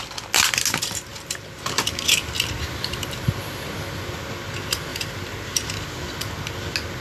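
A 1/64 diecast toy pickup being taken from its plastic blister pack and handled: a sharp click about half a second in, then a run of light clicks and taps that thin out.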